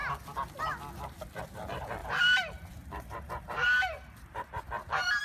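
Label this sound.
goose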